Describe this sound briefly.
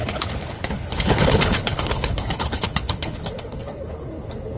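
Domestic pigeons bathing in a shallow basin of water.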